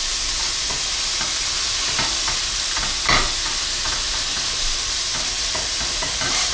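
Ground pork sizzling in a hot stainless steel skillet while a metal spatula scrapes and knocks against the pan, breaking up the meat. The sharpest scrape comes about three seconds in, another about five seconds in.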